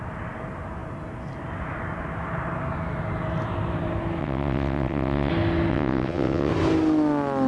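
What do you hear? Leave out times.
An aircraft flying low past the runway. A steady whine and hum build in loudness.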